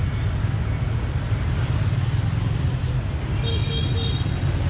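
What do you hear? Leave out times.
Steady low rumble of passing road traffic.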